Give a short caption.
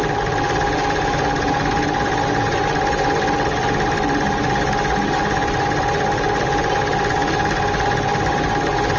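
A steady hum with a high whine held on one pitch over a constant hiss. It starts abruptly and cuts off suddenly.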